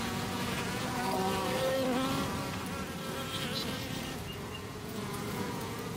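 Honeybees buzzing around the hive, a faint wavering hum of wingbeats that swells briefly about a second in.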